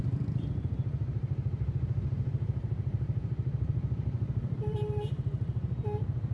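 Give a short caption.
Motorcycle engine running at low speed in city traffic, a steady low drone.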